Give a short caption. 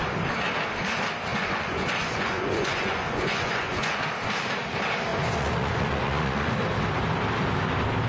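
SoilTek S60 hydraulic piling rig at work.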